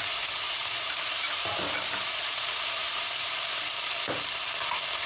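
Chicken pieces sizzling steadily in oil in a nonstick kadai, frying now that the water released by the meat has cooked off. Two sharp taps sound against the pan, one right at the start and one about four seconds in.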